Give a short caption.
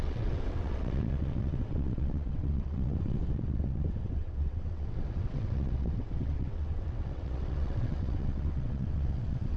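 Wind rumbling on the microphone over the steady road noise of a moving car, with a few brief louder rushes of sound.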